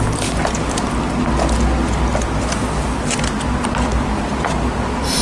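Foil ration pouch crinkling as cold tuna pasta is squeezed out of it into a plastic container, with small scattered clicks and soft squishes of the food, and a short louder rustle of the pouch near the end.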